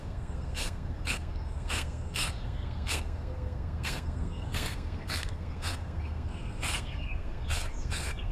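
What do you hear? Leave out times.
Birds chirping over steady outdoor background noise.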